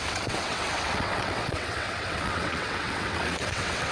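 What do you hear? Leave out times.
Steady rush of heavy rain and a fast-flowing, swollen stream blending into one even hiss, with a few sharp ticks scattered through it.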